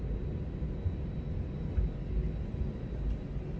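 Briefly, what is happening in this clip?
Steady low rumble inside the cabin of an Airbus A320-200 taxiing on the runway, with a faint steady whine from its idling jet engines.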